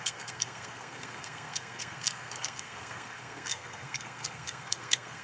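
Light, irregular metallic clicks and scratches from a small tool scraping the corroded battery spring contact of a wireless microphone to clean it.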